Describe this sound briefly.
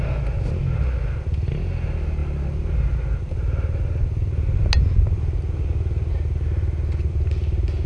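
Rumbling wind and movement noise on a body-worn action camera.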